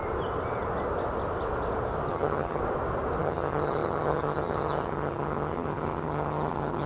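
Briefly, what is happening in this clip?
A stream of running water rushing steadily.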